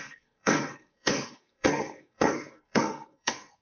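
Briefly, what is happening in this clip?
A metal saucepan pounded down again and again onto a bar of baking chocolate and almonds to crush them.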